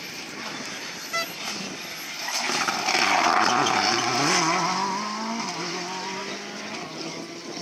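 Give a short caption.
Peugeot 307 WRC rally car's turbocharged four-cylinder engine approaching at speed.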